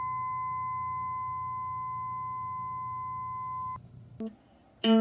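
A 1024 Hz (C) tuning fork rings one steady tone that cuts off suddenly about four seconds in. Near the end a ukulele string is plucked once and rings with many overtones.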